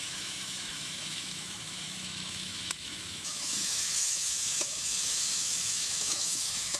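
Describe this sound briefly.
Potato chunks sizzling in hot oil in an aluminium wok while a metal spatula stirs them, with scrapes and clicks of the spatula against the pan.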